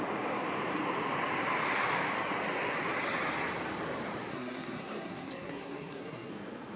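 Jet airliner engine noise, a steady rushing sound that starts suddenly and slowly fades away.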